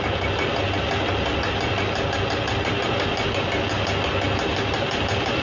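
Atlas metal lathe running under its electric motor and belt drive: a steady hum with a regular rapid ticking, while a boring tool takes a light cleaning cut inside a bushing.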